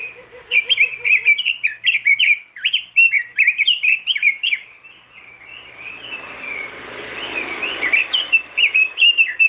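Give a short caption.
Red-billed leiothrix (Pekin robin) singing hard.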